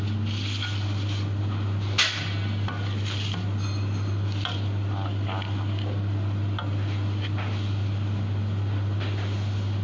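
Steady low hum of bakery kitchen machinery, with a sharp metallic clank of the metal baking tray being handled about two seconds in and a few lighter knocks after.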